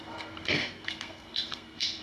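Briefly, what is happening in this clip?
Thin plastic casing being peeled off a sausage by hand, crinkling and giving a few sharp crackles and clicks.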